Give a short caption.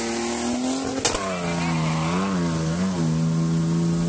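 Off-road 4x4 race vehicle's engine running hard at high revs as it ploughs through mud and water.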